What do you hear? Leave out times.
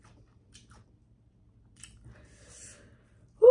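Close-miked chewing and mouth sounds while eating seafood boil, with scattered small crunches and clicks.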